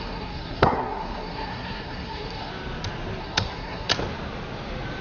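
Cleaver chopping a large fish on a wooden stump chopping block: one heavy chop about half a second in, then a few sharper knocks a little later. Underneath is the steady din of a busy market hall with voices.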